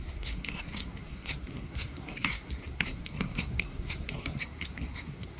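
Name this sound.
cat chewing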